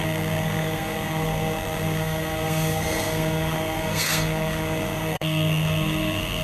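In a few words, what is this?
electrical hum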